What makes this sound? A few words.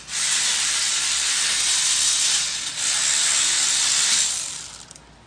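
cordless ratchet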